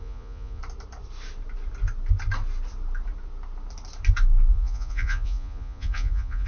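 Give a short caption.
Typing on a computer keyboard: irregular key clicks.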